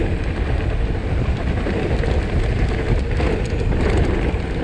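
Mountain bike riding a dirt trail, heard through a helmet- or bike-mounted action camera: a steady low rumble of wind buffeting the microphone and tyres on the ground, with a few light clicks and rattles from the bike.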